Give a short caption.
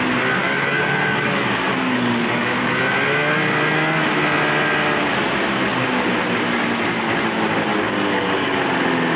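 1973 Arctic Cat Panther 440 snowmobile's fan-cooled two-stroke engine running with the hood open, revved up and down over and over by hand on the throttle.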